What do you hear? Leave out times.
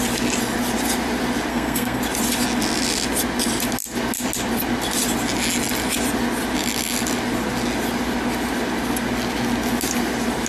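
Plastic clicks and snaps of a BeastBox-style transforming action figure as its joints and parts are handled and transformed, in irregular runs of small ticks with a few louder snaps scattered through, over a steady low hum.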